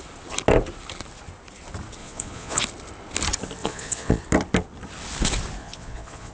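RV exterior storage compartment doors being opened: a loud clunk about half a second in, then scattered lighter clicks and knocks, with footsteps on gravel.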